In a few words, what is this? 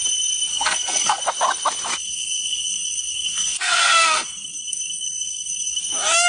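chicken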